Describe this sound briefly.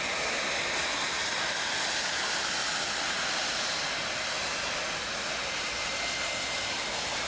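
Wren model jet turbine in a radio-controlled Bluebird hydroplane, running steadily at speed. It makes a loud, even jet rush with a thin high whistle over it, and the whistle slides down in pitch late on.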